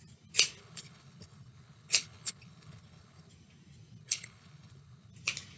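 Scissors snipping paper: four separate cuts, about one every second and a half.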